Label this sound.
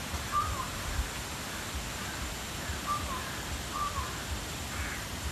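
bird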